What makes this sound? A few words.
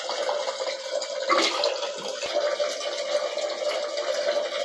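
toothbrush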